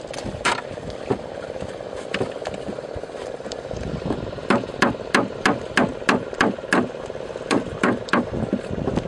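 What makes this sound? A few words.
oyster shell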